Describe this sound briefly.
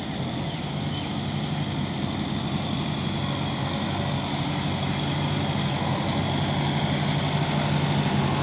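Kubota MU5502 tractor's four-cylinder diesel engine running steadily under load while driving a rotavator through a flooded paddy field for puddling.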